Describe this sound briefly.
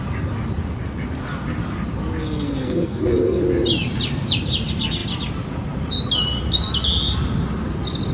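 Wild songbirds chirping and trilling in short scattered phrases, over a steady low rumble.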